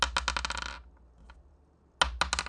Sound effects > Objects / House appliances
METLImpt-Blue Snowball Microphone, CU Bolt, Drop Nicholas Judy TDC
A bolt drop.